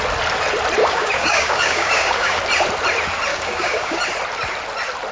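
Shallow stream running over stones, with a bird calling in quick, repeated short notes over the water; the sound gets gradually quieter toward the end.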